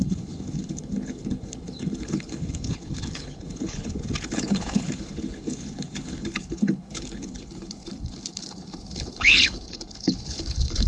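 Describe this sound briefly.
Small birds feeding at a seed feeder close to the microphone: a steady patter of pecking and seed-shuffling clicks.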